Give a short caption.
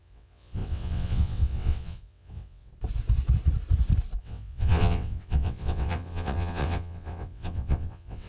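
Fingertips rapidly tapping and scratching on the plastic casing and paper-support flap of a printer-scanner.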